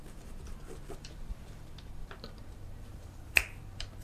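Fingers snapping to call a cat: a few faint clicks, then one sharp snap about three and a half seconds in and a weaker one just after.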